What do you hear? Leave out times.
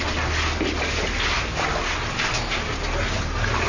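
Water splashing and sloshing irregularly as cavers crawl on their bellies through shallow, muddy water in a low cave passage, with a steady low hum underneath.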